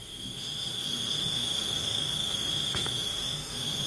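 Crickets trilling steadily at a high pitch over a low hum, pausing briefly near the end; a single sharp click about three seconds in.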